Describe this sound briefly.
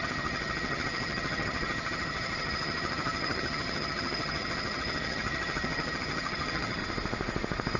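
Bell 206B3 JetRanger heard from inside the cabin in flight: the Allison 250 turboshaft's steady high whine over the main rotor's low chop.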